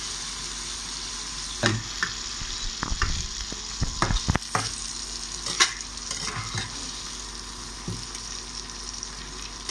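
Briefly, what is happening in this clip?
Chilies, tomato and garlic frying in oil in a stainless steel pan: a steady sizzle that slowly dies down. Metal utensils scrape and clink against the pan in short clusters as the vegetables are stirred and scooped out with a slotted skimmer.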